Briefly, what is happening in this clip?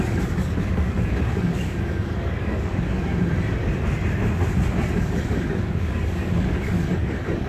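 Freight cars loaded with trash containers rolling past at close range: a steady rumble of steel wheels on rail, with repeated clicks and clacks as the wheels cross rail joints.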